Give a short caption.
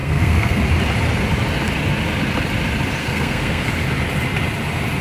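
Car driving.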